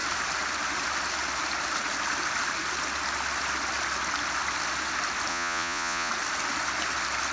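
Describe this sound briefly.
Small rocky creek running over little cascades and riffles: a steady, even rush of water.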